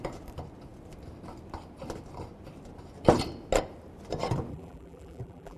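Steel brake caliper slider pin being worked in and out of its bore in the caliper bracket, giving a few sharp metal clicks and scrapes, the loudest two just past the middle. The pin binds in the bore instead of sliding smoothly, probably from rust still left on the pin.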